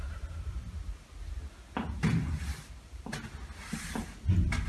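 A broom sweeping a floor: three or four strokes from about two seconds in, each a knock of the broom head followed by a brushing swish.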